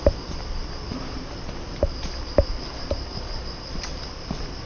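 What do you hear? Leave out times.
Insects keeping up a steady, high, finely pulsing trill, with a hiker's footsteps on the trail at a walking pace; the footfalls are the loudest sounds.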